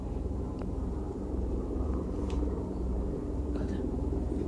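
Steady low rumble with a hum, with a few faint clicks.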